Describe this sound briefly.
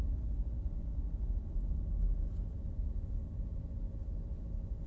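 Car interior road noise while driving: a steady low rumble of engine and tyres on asphalt, with a faint even engine hum.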